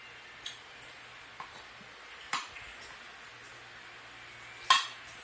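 Kitchen items being handled on a table: a few light clicks and knocks, with one sharp, louder click about five seconds in, over a faint steady low hum.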